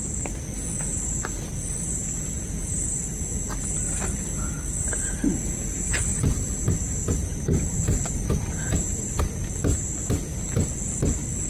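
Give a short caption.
A stone pounded against the trunk of a Saptaparni (Alstonia scholaris) tree to loosen and strip its bark.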